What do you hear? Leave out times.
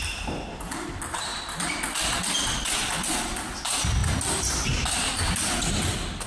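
Table tennis rally.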